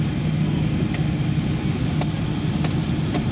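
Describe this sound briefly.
Steady low drone inside the cabin of an Airbus A380 taxiing, its engines at low taxi power with the air system running, with faint light clicks and rattles scattered through.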